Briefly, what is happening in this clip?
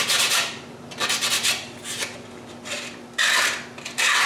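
Hand sanding of wood.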